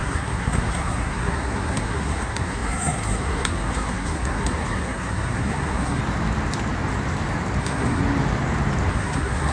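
Steady outdoor background noise with a few faint, short, high chirps from a small bird about one second and two and a half seconds in.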